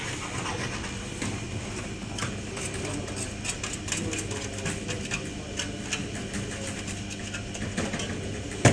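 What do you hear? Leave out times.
Bakery workroom clatter: a steady low hum under scattered small clicks and scrapes of utensils on stainless steel.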